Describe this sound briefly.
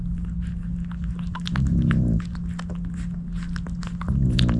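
Newborn French bulldog puppies nursing: many small wet sucking and smacking clicks.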